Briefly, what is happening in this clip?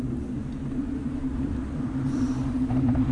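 Steady low hum and rumble of riding a bicycle along a paved path, from tyre noise and wind on the bike-mounted camera, with a few brief ticking rattles.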